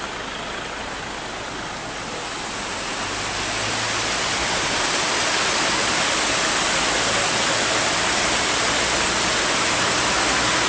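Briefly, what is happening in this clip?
Waterfall rushing down a rocky gorge.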